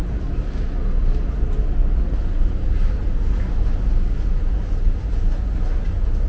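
Steady low rumble of a large ferry's engines and hull under way, heard inside the passenger deck.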